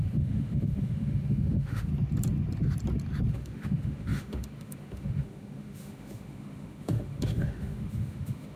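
Hands handling the metal action of an AEA Challenger .357 bullpup air rifle on a towel: irregular dull knocks and rubbing, with a few sharp metal clicks about two seconds in and two more around seven seconds.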